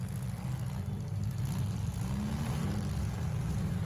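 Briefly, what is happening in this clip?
Engines of several compact demolition-derby cars running and revving hard, with a heavy rumble throughout and a few crunching impacts as the cars ram each other.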